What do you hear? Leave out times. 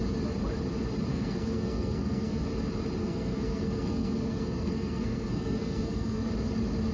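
Jet airliner taxiing with its engines at idle, heard from inside the cabin: a steady rumble with a constant low hum.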